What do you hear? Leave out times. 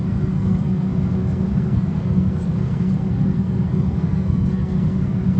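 Steady low drone of an airliner cabin while taxiing, from the jet engines at low power and the cabin air system, with a constant hum running through it.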